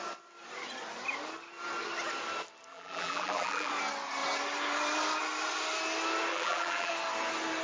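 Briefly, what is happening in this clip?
Passing motor traffic.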